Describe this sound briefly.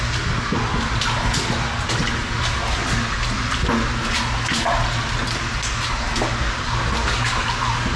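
Shallow creek water running through a concrete box culvert: a steady rush of flowing water, with a low steady rumble beneath it. Irregular short clicks and splashes sound throughout.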